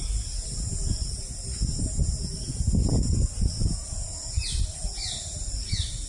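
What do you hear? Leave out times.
Steady high-pitched insect chorus, with scattered bird calls over it.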